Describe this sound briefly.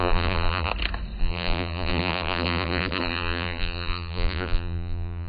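Car tyre rolling slowly over Skittles candy pouches: plastic packaging crinkling and crackling with many small cracks over a low steady rumble.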